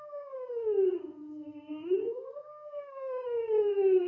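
A woman's voice doing a vocal siren exercise: one unbroken tone gliding slowly up, down, up again and down, with no stops between pitches. It is the continuous phonation practised to train legato.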